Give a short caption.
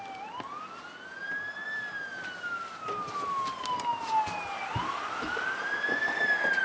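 Fire engine siren on an emergency run, wailing in slow cycles.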